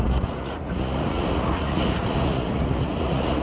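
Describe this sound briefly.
Wind buffeting the microphone of a paraglider pilot's camera in flight, a loud steady rush that swells and eases in gusts.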